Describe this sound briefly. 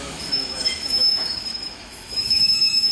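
EN57 electric multiple unit pulling into a platform, its wheels squealing high and steady over the rumble of the train.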